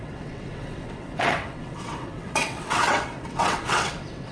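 A metal kitchen utensil clinks sharply once, then several short scraping strokes follow as a beetroot is peeled.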